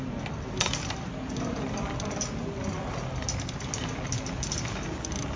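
Busy shop ambience with indistinct background voices, and a wire shopping cart clinking and rattling as it is pushed. A sharp metallic clack comes about half a second in.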